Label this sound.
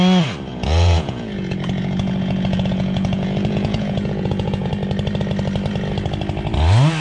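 chainsaw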